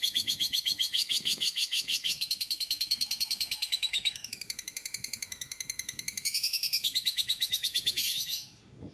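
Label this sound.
songbird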